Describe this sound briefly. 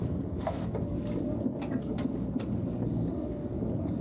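A boat's motor running steadily with a low hum, with scattered light clicks and knocks over it.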